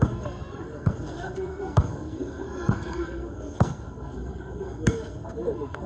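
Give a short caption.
A volleyball rally.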